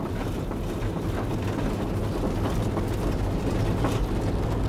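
Cockpit noise of a Titan Tornado II light aircraft rolling out on a rough grass strip after touchdown. The engine hums steadily beneath a constant rattle and clatter from the airframe and landing gear bumping over the uneven ground.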